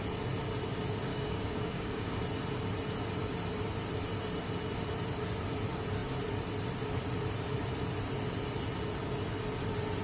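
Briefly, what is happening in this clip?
Mori Seiki SL-65 CNC lathe's 37 kW spindle motor running steadily on a replacement INVT frequency inverter: an even whirring hum with a thin high whine over it. The drive is in forward run, the sign that the swapped-in inverter is driving the motor properly.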